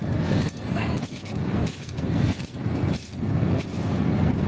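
Rushing stream or river water, a loud steady wash that swells and dips, with a short rising squeak near the end.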